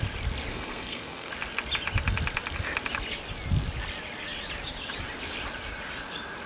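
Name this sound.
birds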